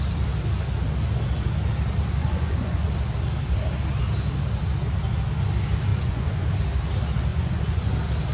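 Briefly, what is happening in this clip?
Outdoor ambience.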